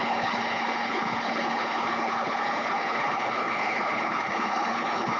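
Handheld electric heat gun running steadily, a rushing hiss of blown air with a low hum under it, as it heats a clear acrylic strip to soften it for bending.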